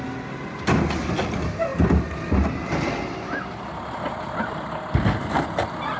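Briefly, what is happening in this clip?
Automated side-loading garbage truck running while its hydraulic arm tips a cart into the hopper and lowers it back to the ground.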